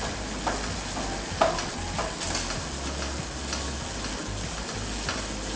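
Bicycle chain running over a spinning Shimano 6-speed freewheel and through the rear derailleur, giving a steady rattling hiss with a few sharp clicks.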